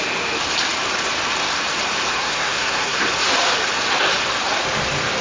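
Steady hiss of water running or bubbling in live-eel holding crates, with two short splashes about three and four seconds in.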